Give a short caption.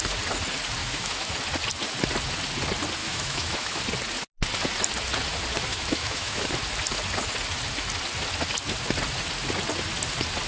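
Steady rain falling, an even hiss with single drops standing out as sharp ticks.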